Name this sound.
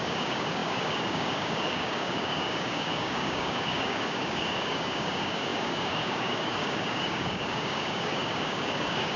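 rapids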